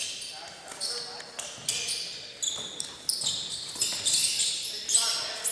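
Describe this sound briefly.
Basketball game in a gym: a ball bouncing on the hardwood floor, with indistinct voices from players and spectators, all echoing in the large hall.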